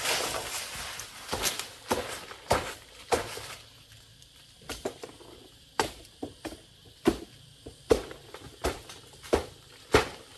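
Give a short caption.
Irregular sharp knocks and cracks, some with a short ring, mixed with stretches of dry rustling.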